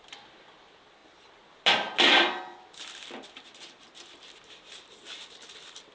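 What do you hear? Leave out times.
Glass bowls and a metal tray clinking and knocking, with short rustles of paper between.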